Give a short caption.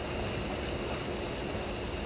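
Steady rush of churning tailwater below a hydroelectric dam, with a faint steady hum underneath.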